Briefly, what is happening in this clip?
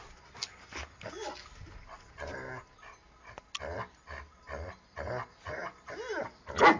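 German Shepherd barking in loud volleys of short barks.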